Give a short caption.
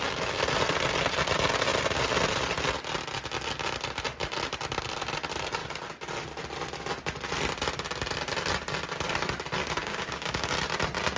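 A long string of firecrackers going off in a continuous rapid crackle of sharp bangs, with no pause.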